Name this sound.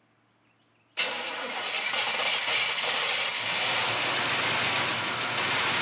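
truck engine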